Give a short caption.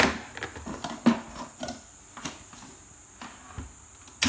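Dry peeled melon seeds clattering in irregular handfuls as they are dropped into a plastic blender cup.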